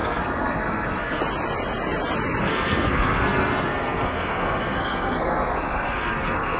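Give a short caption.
Small waves breaking and washing up onto a sandy beach: a continuous surf hiss that swells and eases gently.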